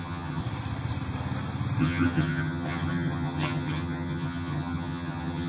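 A steady low hum with a faint murmur of voices, with no recitation.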